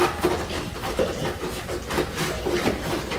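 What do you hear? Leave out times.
A dog eating from a bowl: faint, irregular smacking and clicking.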